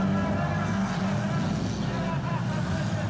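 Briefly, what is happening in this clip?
Engines of several battered stock cars running hard on a dirt track.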